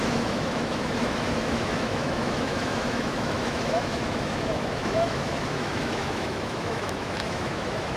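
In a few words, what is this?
boat wake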